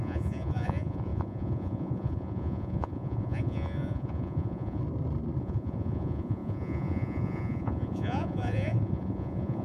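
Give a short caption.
Steady rumble of wind buffeting the microphone and bicycle tyres rolling over a gravel trail during a ride.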